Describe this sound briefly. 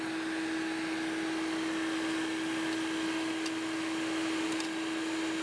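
1995 Hoover Turbopower 2 U2464 vacuum cleaner running steadily with a constant motor whine.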